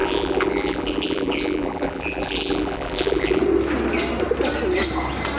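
A flock of pigeons cooing continuously, with smaller birds chirping repeatedly over them.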